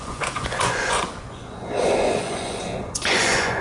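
A man breathing close to the microphone, with a short sharp click about a second in. There are two soft breaths, and the second, near the end, is louder and brighter.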